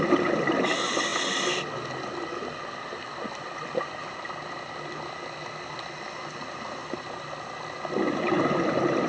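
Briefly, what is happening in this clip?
A scuba diver breathing through a regulator underwater.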